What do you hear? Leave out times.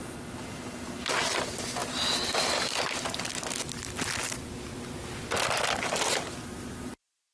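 Office photocopier in use: clicks of buttons being pressed and a few short keypad beeps.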